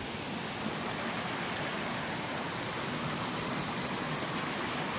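A small forest stream running over rocks: a steady rush of water close by.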